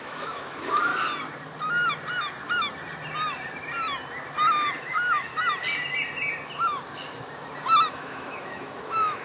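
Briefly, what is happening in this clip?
A mixed flock of wild birds calling.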